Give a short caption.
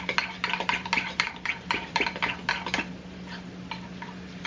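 A utensil stirring and scraping a pot of thick cheesy grits.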